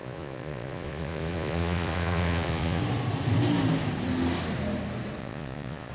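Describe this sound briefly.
A motor vehicle driving past close by.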